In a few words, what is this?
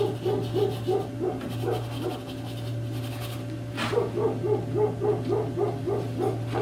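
dog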